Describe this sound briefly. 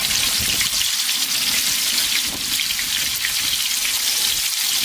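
Pieces of fish sizzling steadily as they fry in a wide pan of hot oil over a wood fire.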